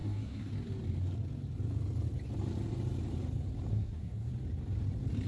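Quad bike (ATV) engine running steadily while riding.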